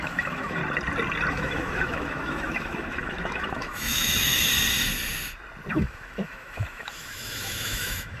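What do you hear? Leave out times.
Scuba diver breathing through a regulator underwater.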